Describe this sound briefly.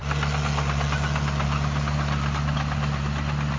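Tractor engine running as it pulls a Clemens Radius under-vine weeder through the vineyard soil, with irregular knocks from the working tool.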